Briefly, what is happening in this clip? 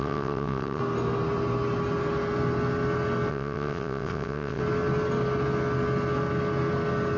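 Snowmobile engine and track running at a steady cruising speed, heard from on board, with a steady whine that holds one pitch.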